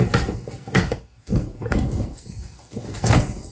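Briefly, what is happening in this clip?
Classic Mini rear suspension trumpet, seized to its rubber cone-spring donut, being wrenched back and forth in a vise: irregular creaks and knocks.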